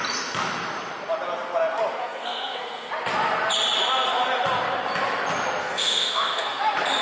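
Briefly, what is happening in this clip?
Basketball dribbled and bouncing on a hardwood gym floor, with players' shouts and brief high squeaks, echoing in a large hall.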